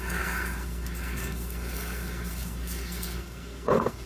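Garlic powder shaken from a spice shaker: four or five soft shakes, then a sharp click near the end.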